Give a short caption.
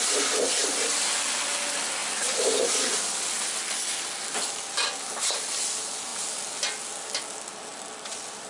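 Fried lagman noodles sizzling in a hot wok as they are stirred and tossed with a steel ladle, with sharp clinks and scrapes of the ladle against the wok.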